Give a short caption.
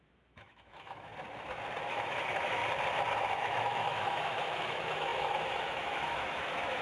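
Bassett-Lowke clockwork O gauge tinplate locomotive and carriages.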